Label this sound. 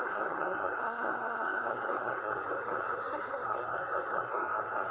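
RC truck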